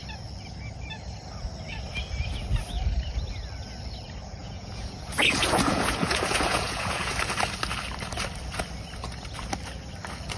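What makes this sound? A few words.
outdoor ambience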